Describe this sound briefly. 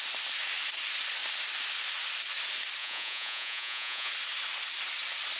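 Bottle gourd, amaranth stems and shrimp frying in a wok with a steady, loud sizzle, turned by a metal spatula.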